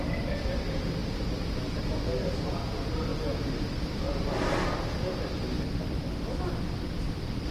Ascolto il tuo cuore, città, I listen to your heart, city. Several chapters **SCROLL DOWN FOR ALL RECORDINGS** - Early Saturday night with laughing students in the time of COVID19 Soundscape
"Early Saturday night with laughing students in the time of COVID19" Soundscape
Chapter CXXXVIII of Ascolto il tuo cuore, città. I listen to your heart, city
Saturday, October 31st 2020. Fixed position on an internal terrace at San Salvario district Turin.
Start at 00:37 a.m. end at 00:53 a.m. duration of recording 16’00”
Torino, Piemonte, Italia